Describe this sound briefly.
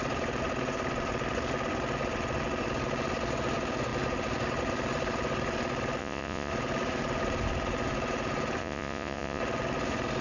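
Small electric piston air compressor running steadily with a rapid chugging, feeding air down a metal pole to agitate a flooded cesspool.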